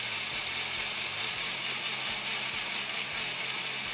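Wonderchef personal blender switched on, its motor running with a steady high whir as it blends yogurt, mango ice cream and ice cubes into mango lassi.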